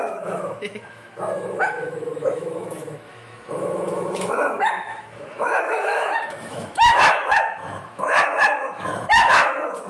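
Dog barking: a run of loud, short barks in the last few seconds, after quieter barks and yips.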